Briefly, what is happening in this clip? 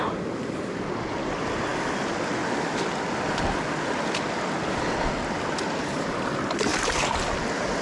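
River water running and rippling over rocks in the shallows, a steady rushing noise.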